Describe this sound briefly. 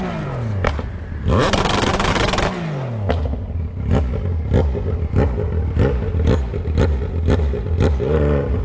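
Yamaha Tracer 900's three-cylinder engine through an open, muffler-less exhaust, cruising steadily.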